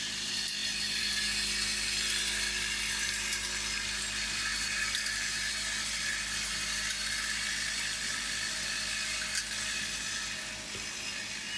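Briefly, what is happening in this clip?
Stick lip balm filling and capping machine running: the chain conveyor and cap feeder give a steady mechanical hum and hiss.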